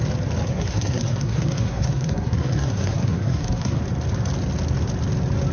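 Bus engine and road noise heard inside the passenger cabin: a steady low rumble with a hiss above it.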